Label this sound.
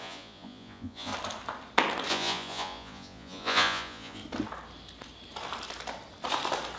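footsteps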